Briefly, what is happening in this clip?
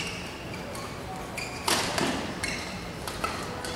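Badminton rally.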